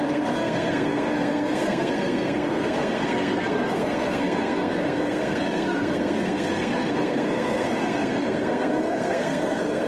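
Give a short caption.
A train of empty steel coal cars rolling past close by, the wheels running steadily on the rails with high ringing tones over the rumble.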